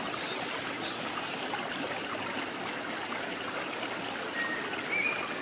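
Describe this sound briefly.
Steady flowing-water sound like a trickling stream, with a few short bird chirps now and then.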